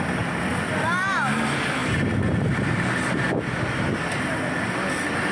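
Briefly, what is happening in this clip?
Steady rush of white-water rapids in a mountain river below, with voices in the background.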